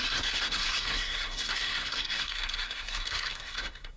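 Anchor chain rattling over a sailboat's bow windlass: a dense, fast clatter that stops abruptly about four seconds in.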